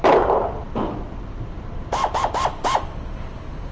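Hands-on work under a lifted car: a loud sharp clatter, a lighter knock, then four short squeaks in quick succession.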